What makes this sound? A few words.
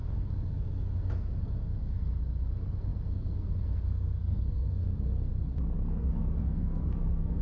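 ferry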